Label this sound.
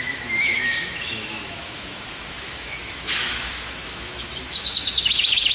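bird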